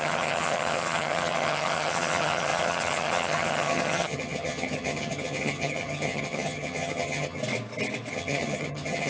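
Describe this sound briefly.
Pontiac GTO's V8 exhaust running loud and steady.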